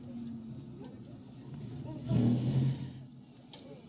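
JR 115 series electric train running slowly, heard from the cab, with a faint motor and gear whine falling in pitch early on. About two-thirds of the way through comes a loud rush of noise over a low hum, lasting under a second.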